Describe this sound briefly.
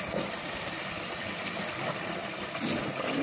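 Samosas deep-frying in a pot of hot oil: a faint steady sizzle and bubbling, with a few light clicks of a fork against the metal pot as they are turned.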